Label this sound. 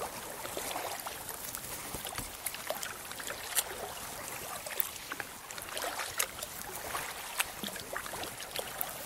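kayak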